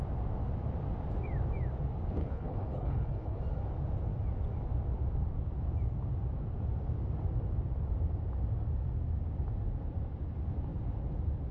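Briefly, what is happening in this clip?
City street traffic.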